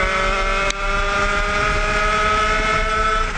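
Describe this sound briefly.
80cc two-stroke shifter kart engine heard onboard, revving up through the gears: the pitch climbs, drops at each quick upshift and climbs again, three runs over, with lower, uneven running between them as the throttle comes off.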